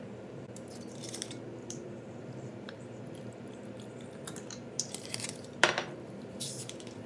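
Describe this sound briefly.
Hands preparing a drink on a wooden cutting board: a serrated knife cutting a lemon, glass and utensils knocking on the board, and liquid poured from a bottle into a glass.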